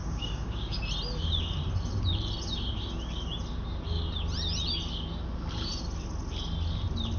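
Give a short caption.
Small songbirds chirping and singing in a dense, overlapping chorus of short high calls and trills.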